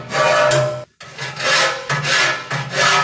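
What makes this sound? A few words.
metal file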